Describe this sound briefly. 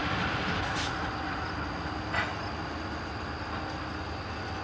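Freight train led by GE Dash 8 diesel locomotives rolling past, with the engines running and the wheels rumbling on the rails.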